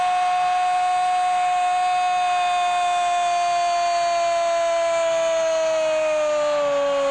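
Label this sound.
commentator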